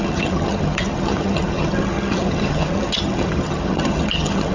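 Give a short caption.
Close-miked eating of a soft, syrupy Thai dessert: wet chewing and sharp mouth clicks and smacks, scattered irregularly, under a steady low hum.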